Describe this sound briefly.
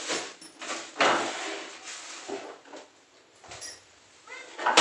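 Things being picked up and moved about on kitchen shelves.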